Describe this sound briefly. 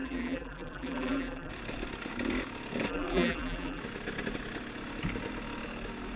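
Off-road dirt bike engine revving up and down repeatedly as it is ridden over trail terrain, with occasional knocks and clatter.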